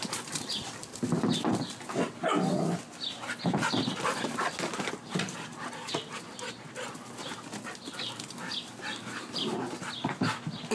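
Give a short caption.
A husky and a puppy at play, giving short dog vocalizations in irregular spells, mixed with scuffling knocks.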